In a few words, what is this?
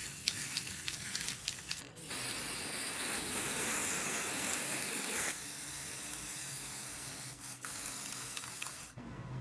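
angle grinder and spray can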